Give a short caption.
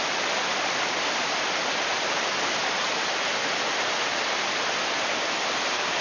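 Mountain stream rushing over rocks and through rapids.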